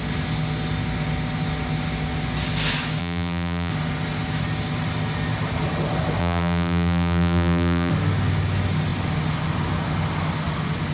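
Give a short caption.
Platino 1530 CO2 laser cutting machine running with a steady hum.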